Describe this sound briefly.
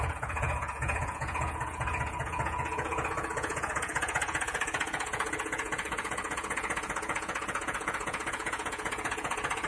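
A motor running steadily with an engine-like chug.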